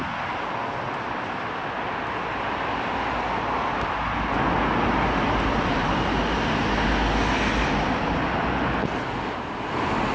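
City street traffic noise, with a vehicle's low engine rumble building about four and a half seconds in and fading near the end.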